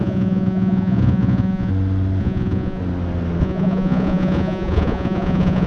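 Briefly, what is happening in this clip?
Miniplane Top 80 single-cylinder two-stroke paramotor engine and propeller running steadily in flight.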